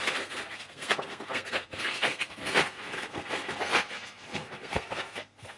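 Plastic film wrapping crinkling and crackling as it is torn and pulled off a cardboard parcel by hand, in rapid, irregular crackles.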